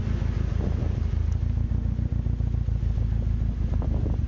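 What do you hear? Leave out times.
Toyota AE86 Trueno's 4A-GZE four-cylinder engine idling steadily during a cold warm-up after sitting unused for over a month.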